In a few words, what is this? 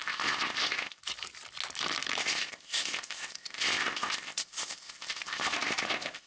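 slime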